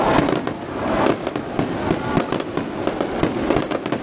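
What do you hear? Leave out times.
Aerial fireworks finale: a rapid, irregular barrage of bangs and crackles from many shells bursting at once, with no let-up.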